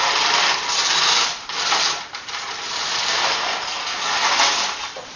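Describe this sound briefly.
Small toy RC truck's electric motor and gears whirring in stop-start bursts, with its plastic wheels and body clattering on a tile floor.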